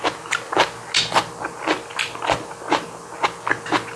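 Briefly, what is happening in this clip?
Close-miked chewing of crisp raw vegetables.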